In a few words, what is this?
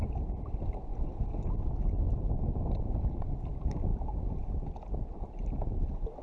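wind noise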